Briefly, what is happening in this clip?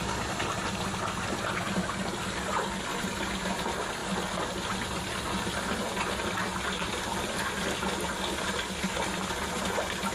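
Water running and splashing steadily into a fish pond, with many small ticks and a steady low hum underneath.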